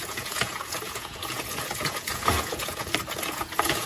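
Whisk beating a thin vinegar dressing in a plastic bowl: quick, uneven splashing and swishing of the liquid, with light clicks of the whisk against the bowl.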